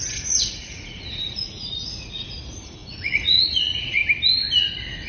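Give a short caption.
A dense chorus of many birds chirping and trilling, with calls overlapping thickly and swelling and fading in loudness.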